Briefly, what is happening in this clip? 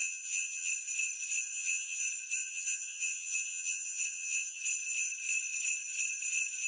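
Sleigh bells jingling in a steady, even rhythm, ringing bright and high with no other instruments under them.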